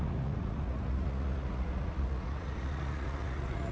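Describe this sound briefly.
Street traffic with city buses passing close by over a steady low rumble. Bus engines rise and fall in pitch as they move off.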